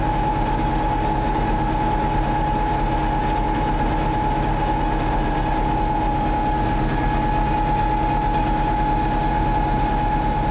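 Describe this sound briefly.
Tractor engine and John Deere 535 round baler running steadily in the field, with a steady whine over the engine drone.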